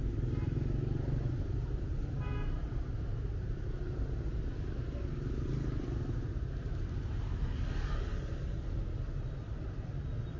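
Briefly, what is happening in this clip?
Street traffic of motorbikes and cars passing with a steady rumble, with several short horn beeps.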